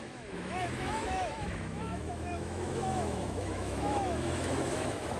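Pickup truck engine revving, its pitch rising and falling as the truck drives around on loose dirt, with people whooping in the background.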